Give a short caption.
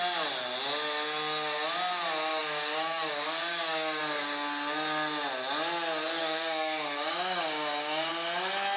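Two-stroke chainsaw at high revs cutting into a palm trunk, its engine note dipping and rising as the chain loads up and clears.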